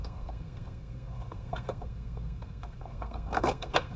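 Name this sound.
ratchet wrench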